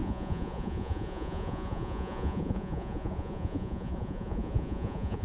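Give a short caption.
Wind buffeting the microphone of a road bike rider on a fast downhill descent, a steady deep rush that doesn't let up.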